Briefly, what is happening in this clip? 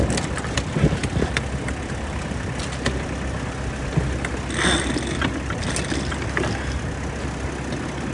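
Sailboat under way: a steady low rumble with wind and water rushing past, and scattered short knocks and clicks from the cockpit.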